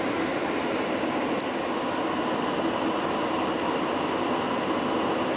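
Steady rushing flight-deck noise inside a Boeing 757 cockpit on final approach: an even hiss of air and airframe noise with no change in level.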